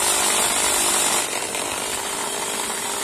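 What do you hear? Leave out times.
Bench drill press running and drilling holes in small metal chassis parts, a steady motor hum under the cutting noise.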